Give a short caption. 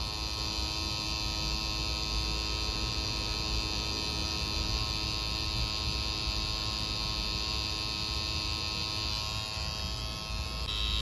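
Tattoo machine buzzing steadily as red ink is worked into skin.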